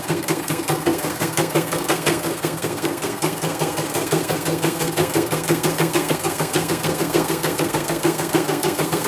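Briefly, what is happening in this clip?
CNY portable computerized embroidery machine stitching a design: a fast, even needle clatter over a steady motor hum, with the hoop carriage stepping as it sews.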